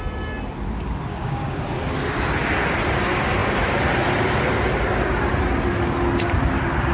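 Steady outdoor rumble of road traffic and wind, growing louder, with a few light clicks near the end.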